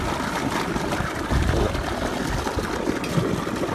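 Live freshwater snails in water in a steel pot, their shells clicking and rattling against each other and the pot as a hand stirs through them.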